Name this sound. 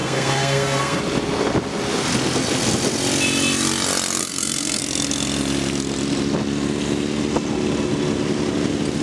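motorcycles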